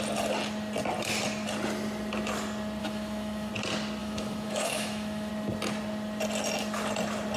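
Small plastic Lego minifigure pieces clicking and clattering on a wooden tabletop as they are picked up and fitted together, in irregular clicks. A steady low hum runs underneath.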